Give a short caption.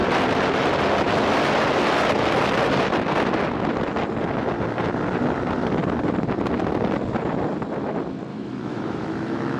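Onboard sound of a 125 cc four-stroke racing motorcycle engine revving hard through the gears, its pitch climbing and dropping again and again with shifts and corners. Wind rushes over the microphone on the fastest stretches.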